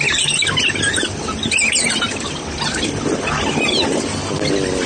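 A thin metal blade scraping faintly as it cuts slanted ring grooves into a cement-mortar kalash. Short, high, squeaky chirps come a few times over it, the loudest about two seconds in.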